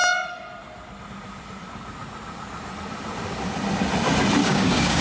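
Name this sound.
freight train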